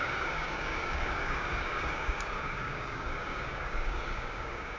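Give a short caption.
Steady roar of a glassblowing studio's gas-fired furnace and blowers.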